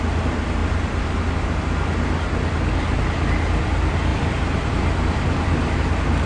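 Vintage diesel locomotive idling at a standstill: a steady low rumble.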